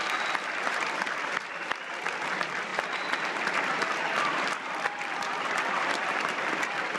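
Large audience applauding steadily, a dense patter of many hands clapping without a break.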